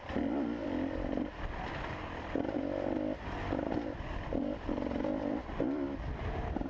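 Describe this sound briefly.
2013 Beta 250RR two-stroke dirt bike engine being ridden hard along a trail, its pitch rising and falling constantly as the rider works the throttle and gears.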